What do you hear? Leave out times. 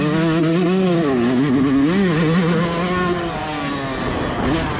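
A 125-class motocross bike's engine under race load, heard up close: it revs up and drops back again and again as the rider accelerates, shifts and rolls off for the track's jumps and turns.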